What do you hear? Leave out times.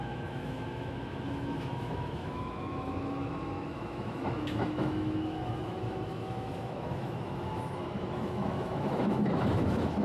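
Keikyu New 1000 series (1200 subseries) electric train with a Mitsubishi SiC-VVVF inverter, under way: the inverter and traction-motor whine climbs slowly in pitch as the train gathers speed, over the rumble of the wheels.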